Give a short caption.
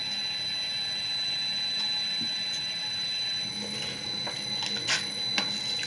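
Motorized stone-mortar grinding mill churning wet pigment paste with water: a steady wet swishing over a machine hum.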